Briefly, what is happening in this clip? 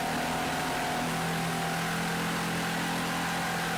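Corded electric jigsaw running continuously as it saws through a laminate countertop, the motor whine steady and loud with the blade rasping through the board, its pitch shifting slightly a few times as the load changes.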